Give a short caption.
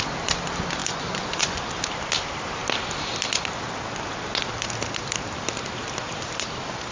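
Wood campfire crackling: irregular sharp pops and snaps, a few louder ones standing out, over a soft steady background.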